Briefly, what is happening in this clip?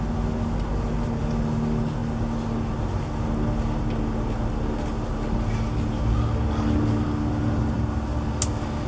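A steady low mechanical drone.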